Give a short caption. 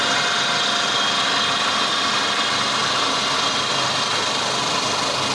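Large water-cooled circular saw blade grinding steadily through a big block of black granite, a continuous high-pitched cutting noise with water spraying off the blade.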